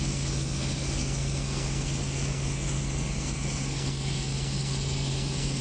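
Light helicopter's engine and rotors running steadily in cruise flight, heard inside the cabin: a loud, even drone with a strong low hum that does not change.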